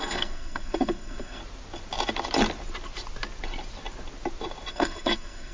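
Small scattered clicks and ticks of wires and a soldering iron being handled at the terminal block of a sawmill control box, with two sharper clicks about two and a half seconds and five seconds in.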